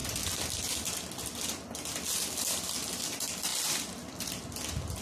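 A plastic snack-cake wrapper crinkling and rustling as it is torn open by hand, with the loudest crackling bursts about two and a half and nearly four seconds in.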